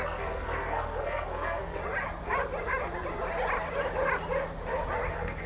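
Many dogs barking and yipping at once, overlapping calls with no break.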